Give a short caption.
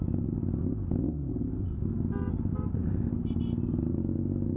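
Motorcycle engine running steadily under the rider.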